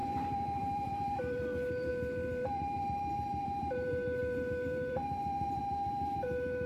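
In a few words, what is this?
crossing alarm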